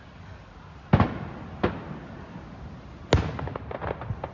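Aerial firework shells bursting: three sharp bangs, about a second in, near the middle, and the loudest a little after three seconds, the last followed by a quick run of smaller crackling pops.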